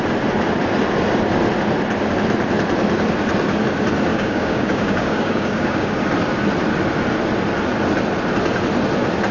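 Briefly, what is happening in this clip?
Steady road noise inside a moving car's cabin: tyres rolling on asphalt with the engine running at cruising speed.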